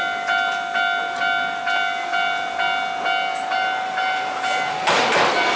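Japanese level-crossing warning bell ringing steadily, about two strikes a second. About four and a half seconds in, a Tokyu 300 series tram pulls in close by, and its wheels on the rails and running noise, with a few sharp clicks, rise over the bell, which keeps ringing more faintly.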